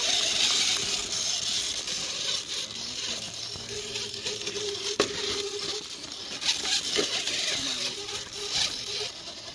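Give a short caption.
Radio-controlled rock crawler working up granite rock: its small electric motor and drivetrain whining on and off as the throttle changes, with tyres scrabbling and occasional sharp clicks and knocks of the truck against the rock.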